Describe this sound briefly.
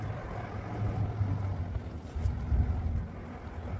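A motor vehicle's engine running with a steady low rumble under a rushing, noisy hiss.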